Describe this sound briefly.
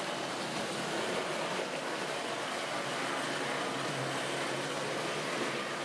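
Tri-ang model trains running on steel track: a steady rolling noise of metal wheels on rail with a faint, thin, high whine from the motors.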